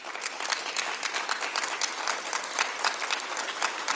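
Audience applauding: a steady patter of many hand claps.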